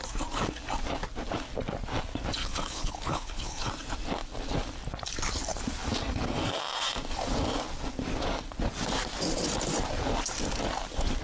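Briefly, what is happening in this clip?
Close-up crunching and chewing of refrozen freezer frost ice: dense crisp crackles one after another, with the scrape of frost chunks being handled in a plastic freezer drawer.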